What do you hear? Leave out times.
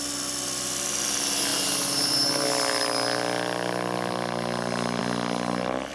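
Align T-Rex 600 RC helicopter flying inverted: a steady rotor and drivetrain whine that swells and fades as it moves about.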